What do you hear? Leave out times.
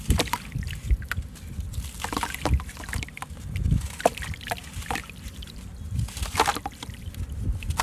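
Soft sand-cement chunks crumbled by hand over a tub of water: irregular crunching crackles as the chunks break, with the loose sand splashing into the water and water sloshing around the hands.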